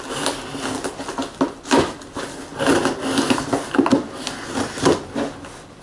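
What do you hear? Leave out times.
A knife cutting the packing tape along the top of a cardboard box: irregular scraping and sharp clicks of the blade on the tape and cardboard.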